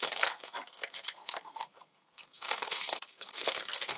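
Thin plastic biscuit wrapper crinkling and crackling as it is handled and pulled open by hand, in bursts with a brief pause about halfway through.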